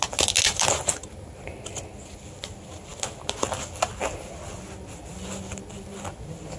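Handling noise from a fabric running-belt pouch and a small plastic hand-sanitizer bottle being fitted into its pocket: a quick burst of rustling and clicks about half a second in, then a few faint taps and scrapes.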